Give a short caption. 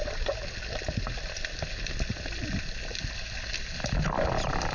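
Underwater sound picked up by a submerged camera.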